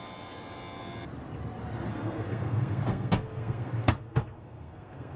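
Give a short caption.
Ceiling-track patient lift.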